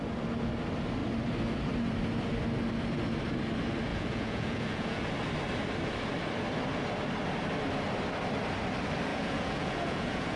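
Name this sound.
train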